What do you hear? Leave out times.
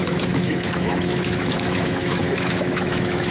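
A crowd of small fishing boats on the water: a steady low engine hum under a busy patter of irregular knocks and splashes from the fishermen's poles and gear.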